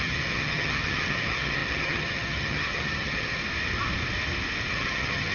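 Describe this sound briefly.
Steady rushing noise of air over the camera as the chain-swing ride spins, mixed with the splashing spray of the fountain below.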